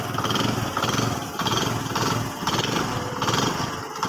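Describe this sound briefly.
Honda CD 70 motorcycle's 72 cc single-cylinder four-stroke engine running while it warms up after being washed.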